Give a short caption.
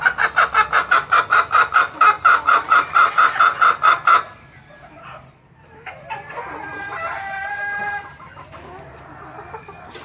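A flock of chickens clucking and calling.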